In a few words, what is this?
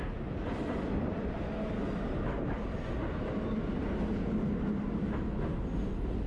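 train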